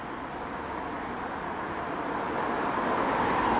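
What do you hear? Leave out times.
Road traffic noise.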